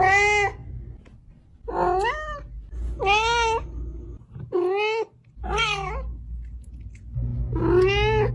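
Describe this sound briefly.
A domestic cat meowing over and over.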